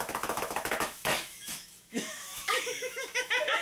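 A drum roll drummed rapidly with the hands on a table, many quick taps ending in one loud slap about a second in. Laughter follows near the end.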